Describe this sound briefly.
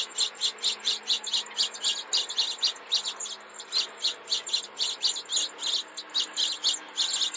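House finch nestlings begging for food.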